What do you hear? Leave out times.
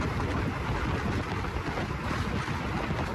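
Passenger train running steadily, heard from aboard: a constant rumble of the train mixed with wind rushing over the microphone.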